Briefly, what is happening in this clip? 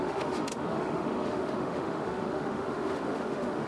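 Steady cabin noise inside an Airbus A340-600 airliner: an even drone of engines and airflow.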